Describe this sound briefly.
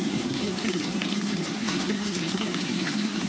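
Oil sizzling steadily as food deep-fries in a large cauldron.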